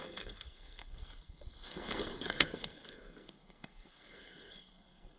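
Spinning rod and reel handled and worked while fighting a hooked fish: rustling, light clicks and knocks, with one sharp click about two and a half seconds in and a quick run of faint ticks in the second half.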